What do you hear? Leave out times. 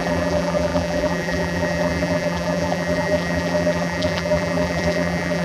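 A steady, low electrical hum over quiet room tone.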